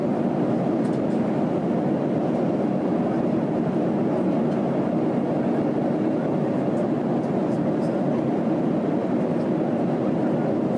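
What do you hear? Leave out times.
Steady cabin roar inside a Boeing 737-300 at cruise: the CFM56-3 turbofan engines and the air rushing past the fuselage make an even, unchanging rumble.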